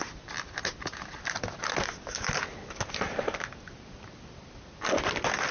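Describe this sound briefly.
Plastic-wrapped laserdisc jackets being handled: crinkling and rustling plastic with sharp taps and slides of the cardboard sleeves.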